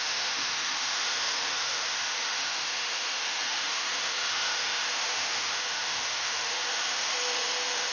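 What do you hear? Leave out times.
Electric angle grinder running steadily under load, its 3000-grit dry resin diamond polishing pad pressed onto a marble floor with no water. A constant motor whine sits over the hiss of the pad on the stone, at the final, finest grit of the polishing sequence.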